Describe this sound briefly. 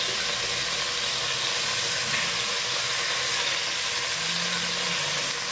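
Chicken pieces frying in hot oil in a stainless steel pot, a steady sizzle as they are turned over with a spoon.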